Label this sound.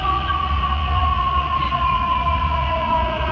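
fire truck siren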